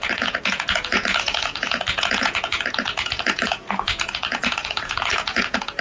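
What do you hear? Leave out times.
Typing on a CM64 custom mechanical keyboard with KTT Wine Red linear switches, lubed with Krytox 205G0, in a plastic case.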